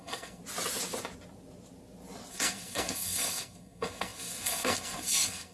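Cardboard box being opened by hand: the flaps rustle and scrape, with two sharp snaps, one about two and a half seconds in and a louder one about two seconds later.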